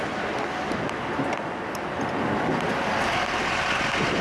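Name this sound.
truck engine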